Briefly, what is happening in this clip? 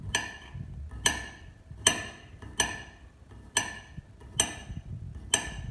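Kitchen knife slicing garlic cloves on a ceramic plate.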